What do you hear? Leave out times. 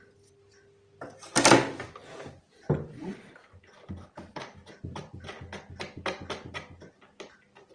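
A LOMO Russ 8mm projector being handled: irregular clicks, knocks and light plastic-and-metal clatter as its reel is taken off.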